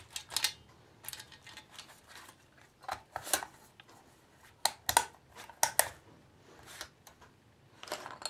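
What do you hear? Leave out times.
Small ammo-style storage box being handled: a string of clicks, knocks and rattles as the lid is shut and pressed closed on its packed contents.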